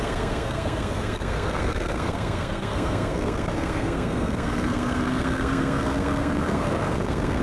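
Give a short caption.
Motorcycle engine running under a loud, steady rush of wind noise.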